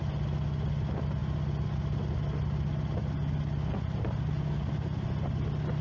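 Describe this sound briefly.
Harley-Davidson Road King's V-twin engine running under way at a steady cruise, with wind and road noise.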